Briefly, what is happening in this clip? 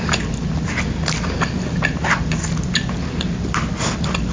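Close-up eating sounds: a person chewing and crunching tortilla chips and burrito-bowl food, with many scattered sharp clicks and smacks. A faint steady low hum sits underneath.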